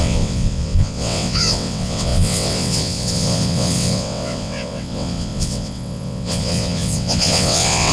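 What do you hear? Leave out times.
A Yamaha TT-R dirt bike's single-cylinder four-stroke engine being ridden, heard close up.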